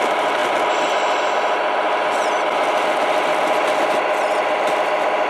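Tamiya Globe Liner 1/14-scale RC truck driving slowly over gravel. A steady engine-like running sound from its MFC-01 sound unit mixes with a rasping scrape of tyres on the stones.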